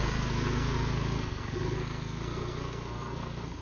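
Small motor scooter engine running as the scooter pulls away, its sound fading as it moves off into the distance.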